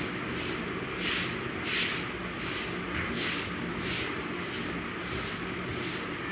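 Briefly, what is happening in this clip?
Pen scratching across ruled paper while writing cursive letters.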